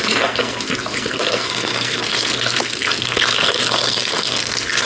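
Beef broth pouring from a carton in a steady stream, splashing into liquid, peppers and butter in a slow cooker.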